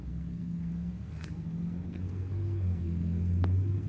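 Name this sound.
helicopter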